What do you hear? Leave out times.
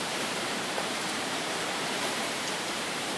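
Steady forest ambience: an even, unbroken hiss with no distinct calls, voices or knocks.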